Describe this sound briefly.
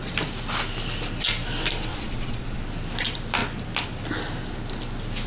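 A large, soft-bunned burger squeezed down between the hands, giving irregular soft wet squishes and sharp little clicks. Mouth and lip smacks come in between.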